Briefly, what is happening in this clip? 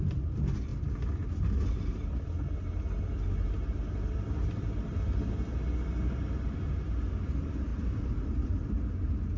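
Bus engine and cabin noise heard from inside the bus.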